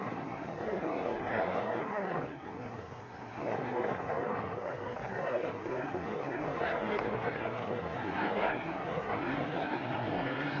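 F-35 fighter's single turbofan engine heard in flight during aerobatic manoeuvres: a loud, continuous rushing roar that dips for a moment about two and a half seconds in, then swells again.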